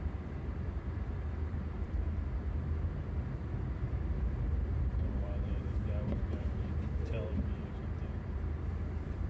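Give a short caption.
Steady low drone of tyre, road and engine noise heard inside the cabin of an Infiniti Q50 Red Sport 400 cruising on a snow-covered highway.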